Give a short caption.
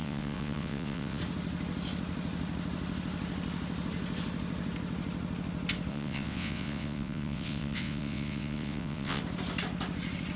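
Volvo crawler excavator's diesel engine running steadily under load while its bucket scrapes and crunches soil on a slope face.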